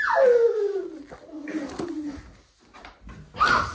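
A small child's wordless voice: one long whine falling steadily in pitch over about two seconds, trailing off into softer sounds. A knock near the end, like something set down on the wooden table.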